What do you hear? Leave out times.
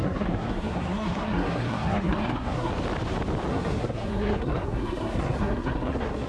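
Center-console fishing boat running at speed: a steady engine drone under the rush of wind on the microphone and water from the wake.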